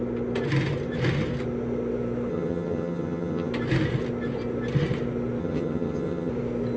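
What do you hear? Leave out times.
Industrial sewing machine's motor running with a steady hum, with a few brief clicks and knocks at scattered moments as the bag is handled at the machine.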